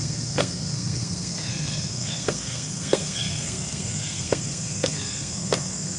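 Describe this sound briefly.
Steady high-pitched insect drone, with scattered small clicks.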